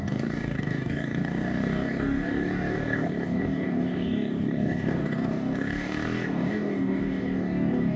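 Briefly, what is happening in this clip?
Yamaha RXZ 5-speed's two-stroke single-cylinder engine heard close at the silencer while riding, its exhaust note rising and falling again and again as the throttle opens and closes.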